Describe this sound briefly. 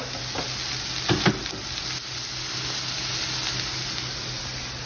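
Tempoyak (fermented durian paste) and langi frying and sizzling in a granite-coated frying pan, stirred and scraped with a wooden spatula in irregular strokes.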